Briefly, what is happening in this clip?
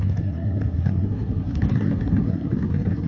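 A custom chopper motorcycle built on a Suzuki GSX750S, its engine running steadily through a fishtail exhaust pipe.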